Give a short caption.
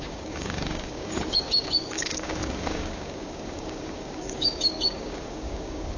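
Small songbirds calling.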